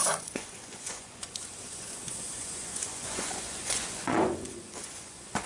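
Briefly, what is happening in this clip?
Lego ABS plastic burning under a red-hot steel muzzle brake.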